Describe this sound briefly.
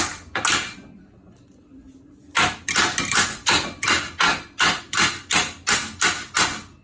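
Hammer striking a steel socket set against a pit bike's front fork triple clamp, sharp metallic blows.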